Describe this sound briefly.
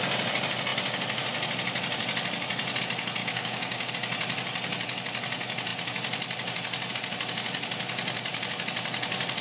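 Working model American LaFrance fire engine's small reciprocating engine running fast and steady, a rapid mechanical chatter over a bright hiss.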